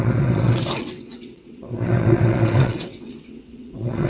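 Black & Decker BPWM09W portable washing machine agitating a load in its wash cycle: the drum turns in three bursts of about a second each, with short pauses between, a low motor hum under water sloshing through the clothes.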